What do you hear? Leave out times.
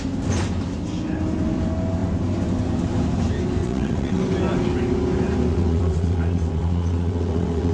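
Volvo B6LE single-deck bus's diesel engine and drivetrain heard from inside the saloon on the move, with road rumble underneath.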